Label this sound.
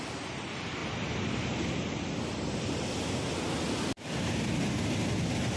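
sea waves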